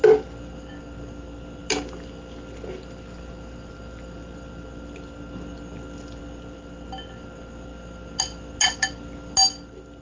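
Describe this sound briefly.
A utensil clinking against a stainless steel pot while boiled soybean sprouts are scooped out: a few scattered sharp clinks.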